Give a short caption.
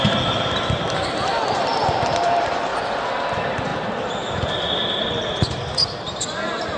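Indoor volleyball being played: sharp slaps of hands hitting the ball and the ball bouncing on the court, sneakers squeaking on the sports floor again and again, and players' voices calling out over a constant babble.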